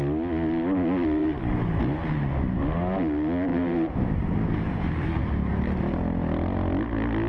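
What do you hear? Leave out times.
Kawasaki KX450F four-stroke motocross bike racing, heard onboard. The single-cylinder engine revs rise and fall again and again as it accelerates, shifts and backs off.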